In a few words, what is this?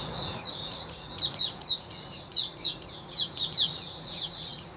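white-eye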